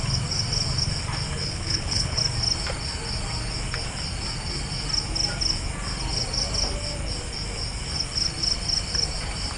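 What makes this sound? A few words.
cricket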